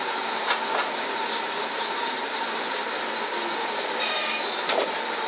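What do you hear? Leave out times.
Sawmill circular saw bench running with a steady whine.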